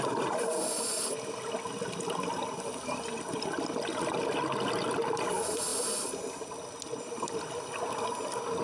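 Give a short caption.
Scuba diver breathing through a regulator underwater.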